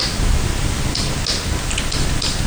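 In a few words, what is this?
computer input clicks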